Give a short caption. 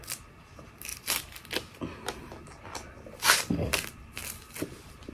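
Thick orange peel torn away by hand: a series of short, irregular rips and snaps as the rind comes off in pieces.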